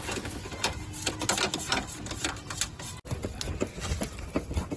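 Irregular small clicks and taps of tools and plastic fasteners as a car's front bumper is being opened.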